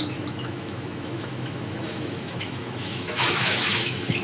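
A steady low hum, with a spell of rustling about three seconds in and a couple of sharp knocks at the very end.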